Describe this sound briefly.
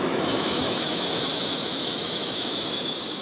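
Nishi Kyushu Shinkansen Kamome (N700S) train moving slowly along the platform: a steady rumble of wheels on rail.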